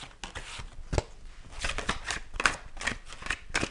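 A tarot deck being shuffled by hand: a run of quick card clicks and flicks that grows denser in the second half.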